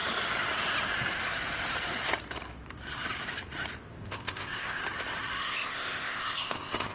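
Small electric motors and plastic gearbox of a Virhuck Stunt X toy RC stunt car whirring as it drives over asphalt. A knock comes about two seconds in as it hits a ramp, the whirring drops away for about two seconds, then picks up again.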